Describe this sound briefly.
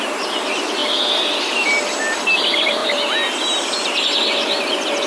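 Outdoor ambience of several small birds chirping and calling in short, quick notes, over a faint steady hum.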